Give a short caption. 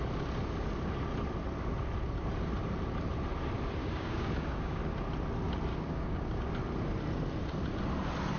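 Steady engine and road noise of a vehicle driving along an open road, heard from on board with wind noise over the microphone. A faint steady tone sits over the rumble, and several brief louder whooshes swell and fade along the way.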